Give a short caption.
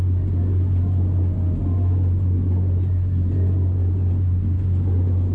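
Engine of a large tour boat running steadily while the boat cruises: a loud, unbroken low drone.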